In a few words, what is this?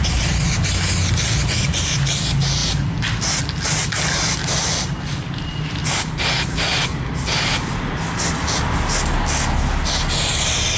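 spray paint can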